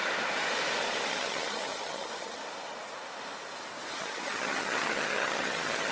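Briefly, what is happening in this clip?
Storm surf on the Black Sea breaking on a pebble beach and washing around rocks: a loud, constant rush that swells and eases with each set of waves.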